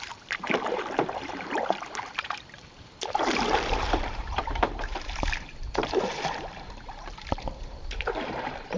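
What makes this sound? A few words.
water splashing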